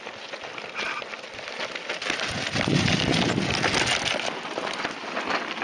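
Mountain bike tyres crunching and crackling over a rocky gravel track as several riders pass close by, loudest about three to four seconds in.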